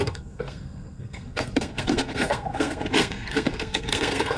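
Dry cat kibble clattering in a plastic jar as a scoop is dug into it: a run of quick clicks about one and a half seconds in, thickening into a dense rattle near the end.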